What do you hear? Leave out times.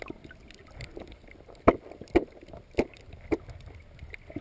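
Muffled water sound picked up by a camera held underwater, with scattered sharp clicks and knocks throughout.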